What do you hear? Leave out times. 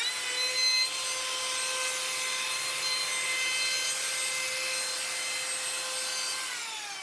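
Handheld router with a radius (roundover) bit cutting the edges of wooden stair treads: a high motor whine over a hiss of cutting.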